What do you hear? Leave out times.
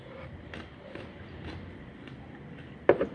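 Raw cucumber being bitten and chewed.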